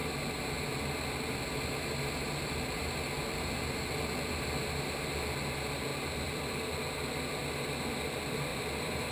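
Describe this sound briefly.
Steady, loud rush of air from an indoor vertical wind tunnel running at flying speed, heard inside the flight chamber, with a steady hum under it.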